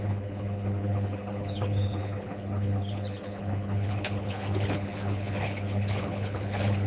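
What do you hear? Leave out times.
Hoover Dynamic Next front-loading washing machine tumbling a wash load: the drum motor hums steadily while wet laundry turns and drops in the drum.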